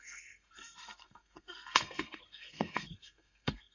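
A sheet of painting paper rustling as it is freed and repositioned on an easel by hand, with two sharp taps, one about two seconds in and one near the end.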